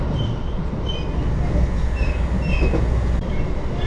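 Echigo Tokimeki Railway train running with a steady heavy low rumble, with short high-pitched chirps scattered through it.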